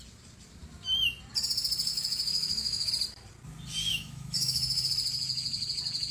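Cucak jenggot (grey-cheeked bulbul) singing. A short chirp comes first, then a loud, rapid, high trill lasting under two seconds. After a brief pause there is another chirp and a longer trill of about four seconds. These are 'tembakan' shot trills copied from a cililin.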